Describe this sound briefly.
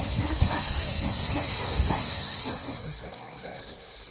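Passenger coaches of a steam-hauled train rolling past at low speed with a steady high-pitched wheel squeal.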